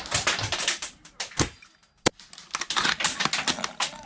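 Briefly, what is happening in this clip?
Rapid clattering taps and knocks of footsteps and gear handling as a player moves through a gutted bus with an airsoft sniper rifle.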